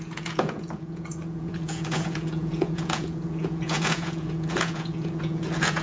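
Close-miked chewing of a mouthful of steamed cabbage: irregular crunching and wet mouth sounds, with a plastic fork scraping in a foam takeout box. A steady low hum runs underneath.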